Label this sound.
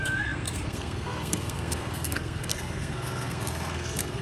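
bird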